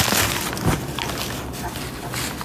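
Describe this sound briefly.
Gift wrapping paper and tissue paper crinkling and rustling as dogs nose and tug through it, in bursts.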